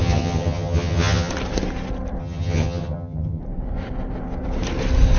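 Steady hum of a distant cotton factory's motors running, with rustling and crackling of brush and dry leaves near the start and again near the end as someone pushes through undergrowth.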